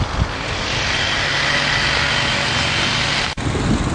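Steady outdoor background noise on a camcorder microphone, with a soft low thump about half a second in.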